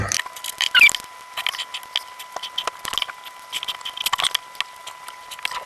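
Scattered light clicks and scratches of a pen drawing lines on paper and a plastic puzzle cube being set down and moved about on the sheet.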